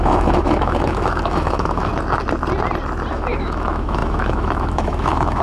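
Jeep Wrangler crawling over loose rock at low speed: many irregular crunches and clicks of tyres and gravel over a low, steady engine rumble.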